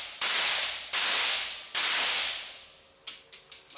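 VHS bullpup assault rifle firing in an enclosed indoor range booth: three loud reports roughly three-quarters of a second apart, each ringing on in the booth. Light clicks of the rifle being handled follow near the end.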